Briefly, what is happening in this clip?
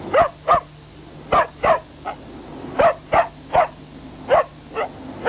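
Dog barking repeatedly at a passing train, about seventeen short, sharp barks in quick bunches of two to four.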